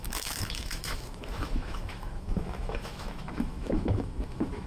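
A bite into a piece of baked filo pastry: a crisp crunch about a third of a second in, then faint scattered crackles.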